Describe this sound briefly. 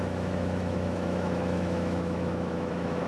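Kawasaki Mule utility vehicle's engine and drivetrain running steadily under way.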